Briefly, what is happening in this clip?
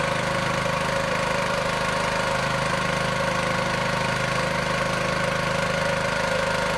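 The engine of a small outrigger river boat running steadily at cruising speed, a constant hum that keeps the same pitch throughout, with water rushing past the hull.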